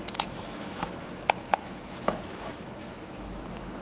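Handling noise from Beats Executive over-ear headphones being worked by hand at the hinge and headband: a scatter of short, sharp clicks, the loudest two close together about one and a half seconds in.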